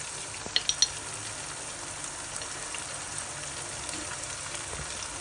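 Onions, bay leaves and whole spices frying in oil in a large pot, a steady low sizzle, as ground coriander is spooned in. A few light spoon clicks about a second in.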